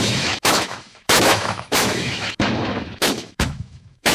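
Artillery guns firing in quick succession: about eight sharp reports, each followed by a short rumbling tail.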